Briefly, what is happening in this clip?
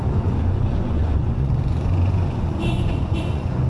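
Low, steady engine and tyre rumble from a vehicle driving along a city street in light traffic.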